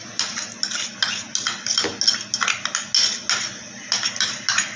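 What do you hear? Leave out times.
A metal spoon scraping and knocking against a small glass bowl and a ceramic dish as powdered sugar is scooped out.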